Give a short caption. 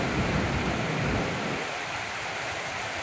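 Wind buffeting the microphone in uneven gusts of low rumbling over a steady rushing hiss.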